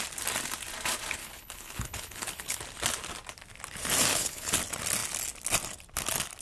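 Plastic LEGO parts bag crinkling as it is handled and opened, with loose LEGO pieces clicking and clattering as they spill out onto the table.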